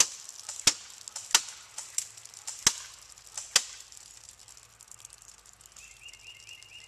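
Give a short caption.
CYMA AK-47 airsoft electric gun fired in single shots.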